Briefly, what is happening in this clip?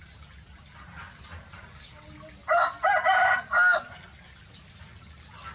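Water running and splashing through a shallow frog pen, a steady low rush.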